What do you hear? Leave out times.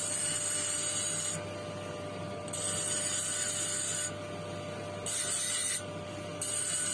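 Electric motor of a lapidary wheel running with a steady hum, while a quartz stone on a dop stick is pressed against the spinning disc again and again.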